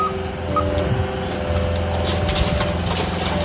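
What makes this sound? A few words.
reversing alarm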